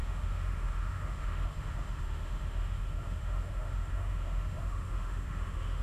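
Outdoor lakeside ambience: a steady low rumble under a continuous higher chorus, with faint short animal calls repeating about twice a second.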